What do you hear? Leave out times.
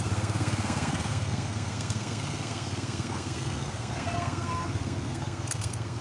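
An engine running steadily at idle, a low hum with a fast, even flutter.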